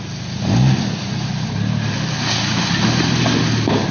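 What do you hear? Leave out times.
A distant SUV's engine running at low revs as it creeps down over rough ground.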